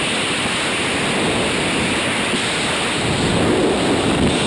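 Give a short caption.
Rushing freefall wind buffeting a helmet-mounted camera's microphone, loud and unbroken.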